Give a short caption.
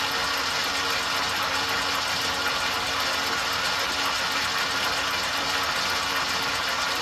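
An enMotion paper towel dispenser's motor running steadily: an even, unchanging hum with no stops or changes in pitch.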